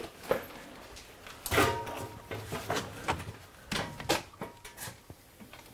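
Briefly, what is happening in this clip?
Irregular knocks, clicks and scrapes of electrician's fish sticks being pushed and worked up through a hole in a ceiling bulkhead, the rods rubbing and tapping against its edges.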